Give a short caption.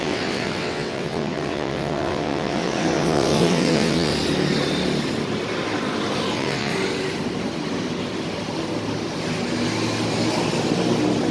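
Road traffic on a city street: motorbikes and cars passing one after another in a steady wash.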